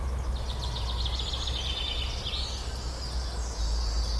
Court-St.-Étienne, Belgique - In the pines
Into the forest, wind sound in the pines needles and birds singing during spring time.